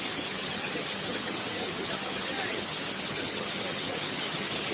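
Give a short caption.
Plasma spray gun running.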